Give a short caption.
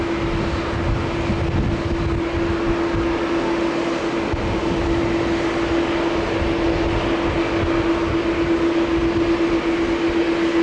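Boeing 787-9 airliner's jet engines running at taxi power: a steady hum and hiss with one constant whine.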